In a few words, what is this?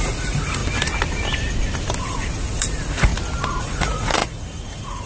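birds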